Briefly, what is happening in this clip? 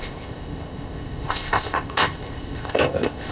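Milk being sipped through a straw from a small triangular carton.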